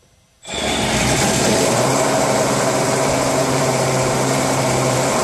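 Scale-model V12 aircraft engine running on a test rig, driving its propeller. The sound comes in suddenly about half a second in and then holds a steady, even pitch.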